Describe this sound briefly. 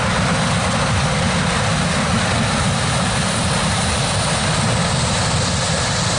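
John Deere S660 combine harvesting corn alongside a John Deere 9410R tractor pulling a grain cart: steady, loud running of engines and harvesting machinery.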